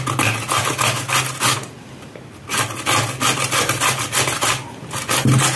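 Pickled cucumber rubbed over a stainless steel box grater: quick rasping strokes in three runs with two short pauses.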